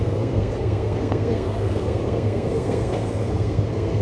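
LHB passenger coach of the Nilgiri Express running along the track, heard from the open coach door: a steady low noise of wheels on rails and the moving coach.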